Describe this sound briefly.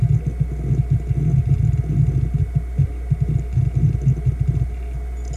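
Fujitsu G1 AV MEA3320BT hard drive working through an operating-system boot. Its heads seek in rapid, irregular chatter over the steady hum of its 3,600 RPM fluid-bearing spindle. The chatter comes in two long stretches with sparser clicks between.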